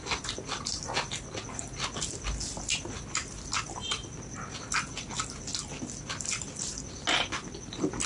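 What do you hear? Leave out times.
Close-miked eating sounds: soft, irregular wet clicks of chewing and of a bare hand mixing rice with fish curry on a steel plate, with a few sharper clicks.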